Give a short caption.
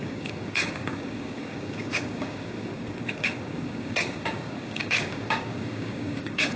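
Metal vegetable peeler scraping strips of peel off a lemon.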